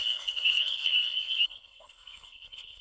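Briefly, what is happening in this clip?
A dense chorus of frogs calling, many high-pitched chirps and trills massed together.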